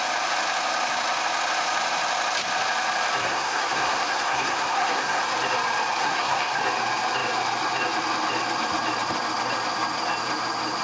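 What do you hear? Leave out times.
1982 Phillips gun drilling machine running under power: a steady mechanical whine made of several tones.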